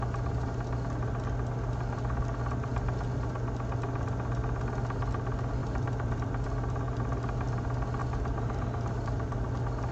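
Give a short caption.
Magpie electric spinning wheel running steadily, its motor and spinning flyer and bobbin making a steady low hum as yarn winds on.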